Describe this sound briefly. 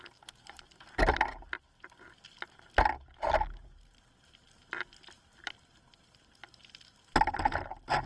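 Underwater sound picked up by a camera in its housing: irregular bursts of bubbling, gurgling water noise.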